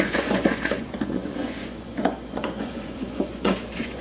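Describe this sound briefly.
Scattered light clicks, taps and small scrapes of plastic toy cookware: a spoon stirring rice in a small plastic pot.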